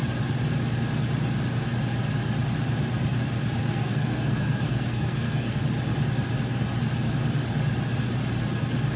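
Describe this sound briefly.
Steady low machine hum, strongest in the low range, with faint steady tones above it and no change throughout.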